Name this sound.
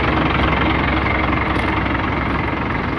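truck engine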